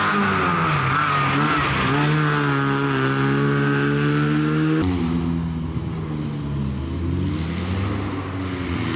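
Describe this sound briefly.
Rally car engines revving hard through a tight corner, several cars one after another. The pitch climbs and drops again and again with throttle and gear changes, over tyre noise on the wet tarmac, and the sound switches abruptly from one car to the next at the cuts.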